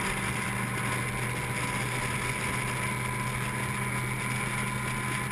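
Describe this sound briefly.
Vintage open-cockpit sports racing car's engine at speed on a road course, heard from the driver's seat.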